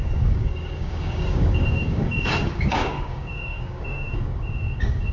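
Forklift warning beeper sounding a steady high beep about twice a second over a low rumble. Two short loud noises come about two and a half seconds in.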